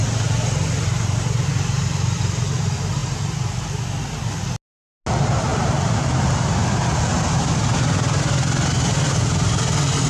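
A steady low motor drone, like a vehicle engine running, that cuts out completely for about half a second around four and a half seconds in.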